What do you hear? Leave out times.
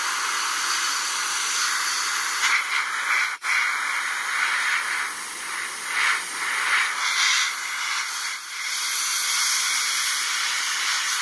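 Compressed-air blow gun blasting a steady, loud hiss of air, broken by a few brief drops where the trigger eases off. It is blowing dry a freshly washed metal plate wet with phosphate solution.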